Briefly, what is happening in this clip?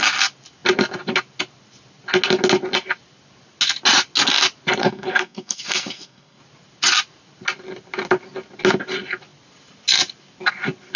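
LEGO bricks clicking and clattering as loose pieces are picked up and pressed together, an irregular run of sharp clicks with short pauses between them.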